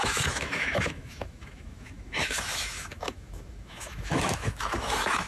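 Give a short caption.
Sheets of paper being handled, rustling and crinkling in three short bouts with pauses between.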